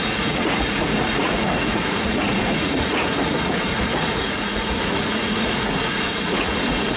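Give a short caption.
A steam train passing slowly: S&DJR 7F 2-8-0 No.88 and its coaches, with a steady hiss of steam and the carriage wheels clicking over the rail joints.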